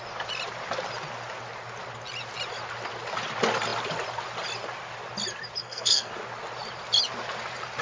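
Steady hiss of fast-flowing floodwater and heavy rain, with a few short high-pitched chirps in the last couple of seconds.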